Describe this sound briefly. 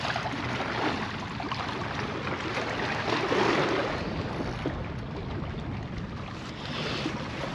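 Wind and waves at a rock jetty, a rough rushing noise that swells and eases, with faint, indistinct voices now and then.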